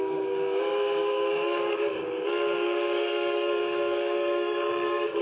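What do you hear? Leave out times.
Steam whistle of a 1943 Baldwin S118-class narrow-gauge steam locomotive, No.190, blowing one long sustained blast, several notes sounding together as a chord.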